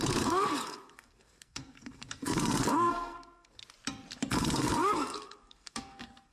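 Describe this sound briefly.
Impact wrench taking off a car wheel's five lug nuts.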